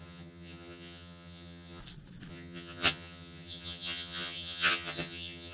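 A small bird chirping, a quick run of high falling notes a little after the middle, over soft footsteps on a dirt road. A single sharp click about halfway through is the loudest sound.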